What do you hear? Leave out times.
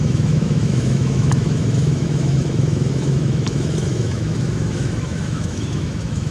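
A steady low engine rumble, with a few faint clicks.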